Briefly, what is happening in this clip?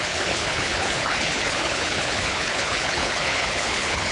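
Heavy hail with rain falling on a tree's broad leaves and the ground, a loud, dense, steady hiss. The hail is hard enough to be breaking the leaves.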